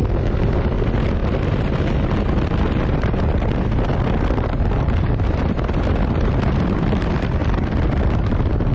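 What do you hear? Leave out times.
Loud, steady wind buffeting on the microphone of a moving motorcycle at speed, with the bike's engine hum faintly underneath.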